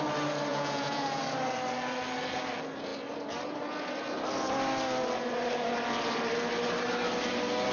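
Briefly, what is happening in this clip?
Engines of several circuit racing cars at full race pace, overlapping as they pass, their pitch rising and falling with gear changes and braking into corners.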